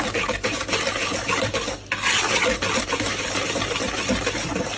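Wire balloon whisk mixing dry flour, sugar and baking powder in a bowl: a quick, rhythmic scraping and ticking of the wires against the bowl, with a brief pause about two seconds in.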